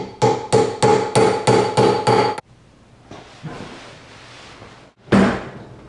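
Ball-peen hammer striking the steel cross and bearing caps of a double cardan U-joint: about eight quick, ringing metal blows at roughly three a second, then one more loud knock near the end.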